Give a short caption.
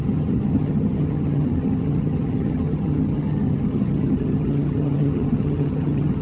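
Steady cabin noise of an Airbus A320 on approach, heard from inside the cabin over the wing: low engine and airflow rumble with a steady hum running through it.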